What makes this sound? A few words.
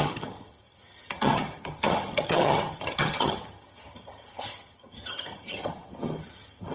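belt sander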